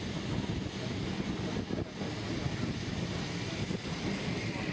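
Heritage tram running along the track, heard from on board: a steady rumble of the wheels on the rails and the car's running gear.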